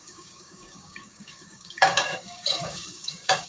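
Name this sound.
frying food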